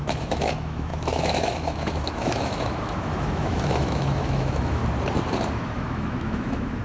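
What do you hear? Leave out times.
Skateboard wheels rolling over a cracked concrete sidewalk: a steady rumble.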